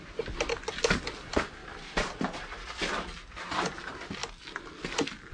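Footsteps and shoe scuffs on stone steps and a gritty dirt path, irregular and a little under two a second. A loud low thump near the end.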